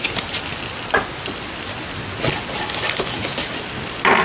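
Trading cards and foil packs being handled on a tabletop: scattered light clicks and rustles.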